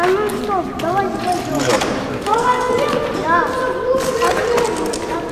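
People's voices without clear words: short sliding calls at first, then drawn-out held tones, over faint footsteps on rubble.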